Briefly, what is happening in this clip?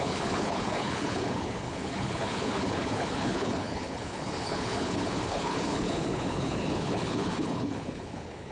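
GWR Hitachi Intercity Express Train running past at speed.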